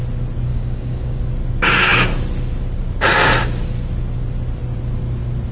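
A man breathing heavily into a microphone, two breaths about a second and a half apart, over a faint steady hum.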